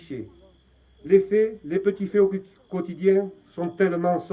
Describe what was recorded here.
Lussas, Etats Généraux du documentaire 1999, Mayors opening speech